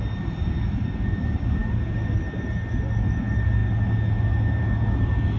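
A jet aircraft's turbine engine running close by on the ground, a steady rushing noise with a low rumble under a constant high-pitched whine.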